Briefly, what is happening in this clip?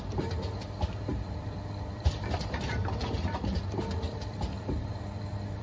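A lip gloss tube filling, plugging and capping monoblock machine running. Its rotary turntable and air cylinders work in a steady cycle: a hum underneath.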